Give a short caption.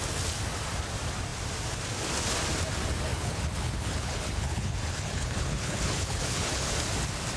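Wind buffeting the microphone: a loud, steady rumble with a rushing hiss that swells a few times.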